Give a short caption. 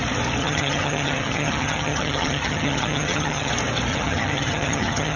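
Steady running, trickling water with a low, even hum underneath, from the pump and water circulation of a koi fry pond.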